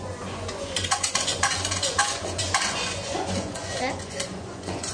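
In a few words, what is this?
clinks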